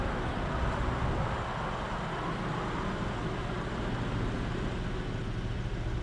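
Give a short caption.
Car engine idling, heard from inside the cabin.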